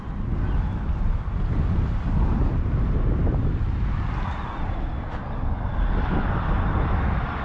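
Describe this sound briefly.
Wind buffeting the microphone: a steady low rumble with an even hiss above it.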